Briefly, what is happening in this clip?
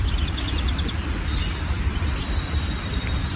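Rural outdoor ambience.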